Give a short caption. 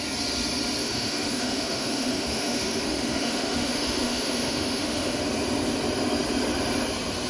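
Eurocopter EC135 medical rescue helicopter running on the ground with its main rotor turning: a steady turbine whine over rotor and engine noise.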